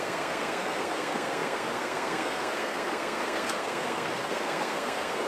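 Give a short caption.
Shallow, fast-flowing river rushing over stones: a steady, unbroken rush of water.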